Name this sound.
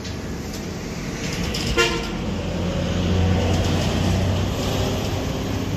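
machine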